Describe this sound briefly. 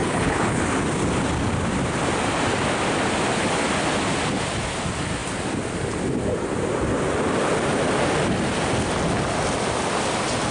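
Surf breaking on a pebble shore.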